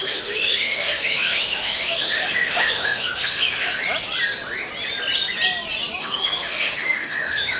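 Dense chorus of many caged songbirds singing at once, white-rumped shamas among them: overlapping whistles, trills and quick chirps with no pause.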